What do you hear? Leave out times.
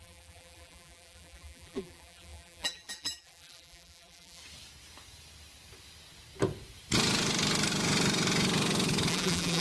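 Pneumatic impact wrench hammering on a Nissan Micra's rear hub nut.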